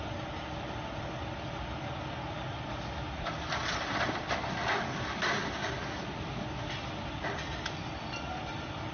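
A firefighter and his ladder crashing to the ground, thrown off when the hose was turned on: a run of clattering knocks from about three and a half seconds in, the loudest crash at about five and a half seconds, with a couple of lighter knocks later. A steady low rumble lies underneath.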